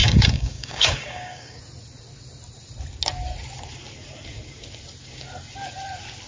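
A few sharp clicks and a brief rustle from a baitcasting reel and rod being handled. There is a cluster just after the start, a louder single click about a second in, and another click around three seconds in.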